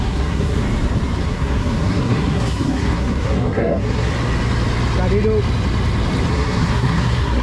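A fishing boat's engine running steadily while underway, a continuous low drone under the rush of seawater from the wake and the hose pouring into the live-bait well.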